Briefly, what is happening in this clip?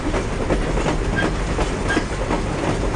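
Grand Canyon Railway train hauled by steam locomotive 4960, rolling steadily along. The wheels rumble on the rails, with a constant scatter of small clicks and clanks from the cars.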